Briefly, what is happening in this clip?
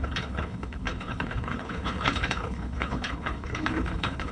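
Wooden treadle spinning wheel running as yarn is spun, giving a steady run of clicks and knocks from its moving parts over a low rumble.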